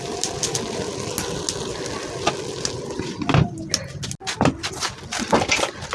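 Rice and chickpeas cooking in an aluminium pressure-cooker pot, the last water crackling and popping as it cooks off, with scattered sharp pops over a low hiss. One loud sharp click comes about three and a half seconds in.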